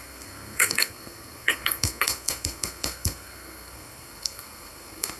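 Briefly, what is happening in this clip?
Light, sharp clicks and taps in irregular clusters.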